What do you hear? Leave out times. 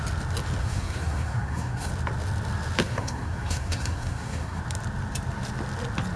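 Hand trowel digging into potting soil in a clay flower pot as ginger stalks are pulled and rustled: scattered crackling scrapes and clicks.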